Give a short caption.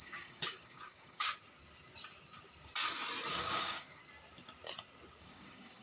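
Crickets chirping steadily in an even, pulsing rhythm. A match is struck: a couple of sharp scratches.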